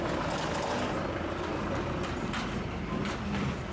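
Street noise with a vehicle engine running, mixed with a few short clicks and knocks.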